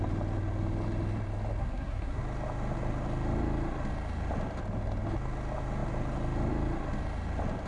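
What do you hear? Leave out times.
Motorcycle engine running while riding, with wind and road noise.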